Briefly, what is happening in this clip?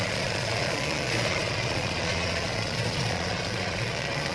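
Pressure washer running with a steady hum, its water jet hissing against a motorcycle.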